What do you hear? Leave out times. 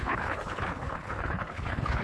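Gusting wind buffeting the microphone, over the rush of sea water along the hull of a catamaran under way.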